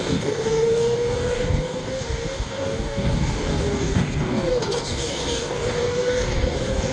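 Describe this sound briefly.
Electric go-kart motor whining, its pitch climbing as the kart accelerates and falling back when it slows, over and over. The tyres squeal on the smooth concrete in several corners.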